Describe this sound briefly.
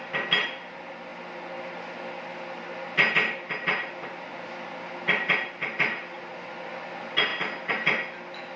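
Steady hum of a kitchen appliance.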